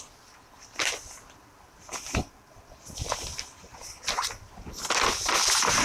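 Silk saree fabric swishing in a few short strokes as it is unfolded and flicked open. Near the end comes a louder, longer crinkling of stiff brown kraft wrapping paper being lifted and moved.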